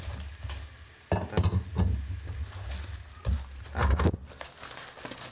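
Fried glutinous-rice cheese cakes being stirred with a metal spatula in hot sugar syrup in a nonstick wok: a steady sizzle, with several loud knocks and scrapes of the spatula and cakes against the pan in two clusters, about a second in and again around three and a half seconds in.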